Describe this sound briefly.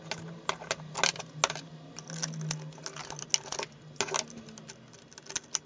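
Handling noise from reassembling a guitar overdrive pedal: irregular small clicks, taps and light metallic clinks as the circuit board, wiring and jacks are fitted into its folded anodized aluminum enclosure.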